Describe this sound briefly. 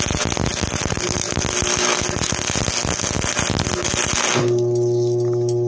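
Stick (arc) welding a steel pipe coupling onto a steel plate.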